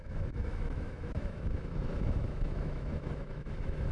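BMW F900R motorcycle's parallel-twin engine running while riding, under a steady rushing noise of wind and road.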